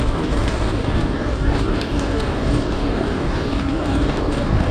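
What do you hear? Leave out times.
Steady wind rush on an action camera's microphone with tyre and road rumble from a bicycle ridden at speed.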